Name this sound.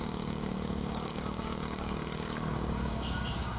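RC boat motor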